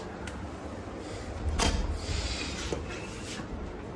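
A wooden door being unbolted and opened: one sharp metal clack of the latch about two seconds in, then brief scraping as the door is pushed, and a lighter knock about a second later.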